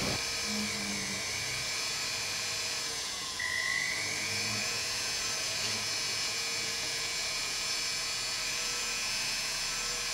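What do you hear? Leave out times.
Small rotary handpiece (jeweller's pendant-motor type) spinning a polishing wheel against a metal ring. Its thin motor whine rises and dips in pitch as the speed changes.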